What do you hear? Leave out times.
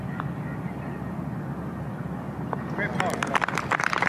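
Outdoor golf-course background.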